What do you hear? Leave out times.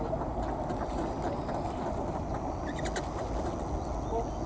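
A large flock of ducks crowding for thrown bread on a pond, a steady mass of quacking and chattering with scattered short calls and small splashes.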